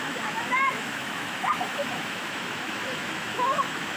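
Small waterfall pouring over rock close by, a steady rushing of water, with short voice calls over it now and then.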